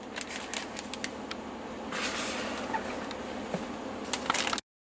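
Spatula scooping icing out of a plastic mixing bowl and into a plastic zip-top bag: soft scrapes, light clicks and plastic rustling. The sound cuts off abruptly about four and a half seconds in.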